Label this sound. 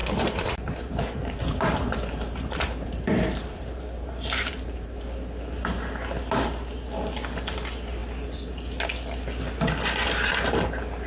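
spoon and pot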